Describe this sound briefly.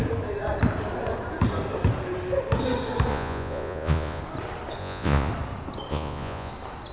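A basketball bouncing on a hardwood court in a large, echoing sports hall, with players' voices calling out over it. The bounces are short, sharp thuds scattered through the play.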